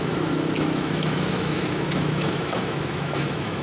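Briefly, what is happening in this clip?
Meat cleaver chopping roasted duck on a thick wooden chopping block: two single chops.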